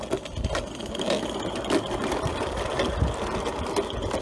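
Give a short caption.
Small garden-railway model train running: the wheels of the locomotive and coaches clicking and rattling irregularly over rail joints and small-radius points.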